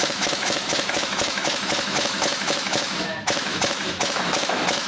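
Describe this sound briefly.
Krytac Kriss Vector AEG airsoft SMG firing a long string of shots in rapid, even succession.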